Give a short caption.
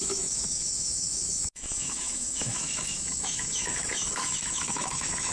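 Insect chorus: a steady, high-pitched pulsing trill, with scattered small clicks and knocks.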